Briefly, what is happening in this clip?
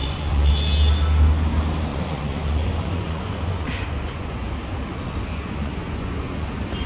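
Steady low vehicle rumble.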